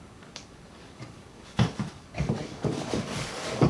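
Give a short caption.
Hands handling a cardboard box and its foam packing insert: a couple of faint clicks.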